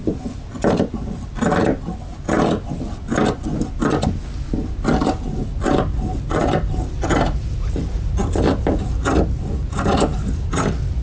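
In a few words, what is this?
scissors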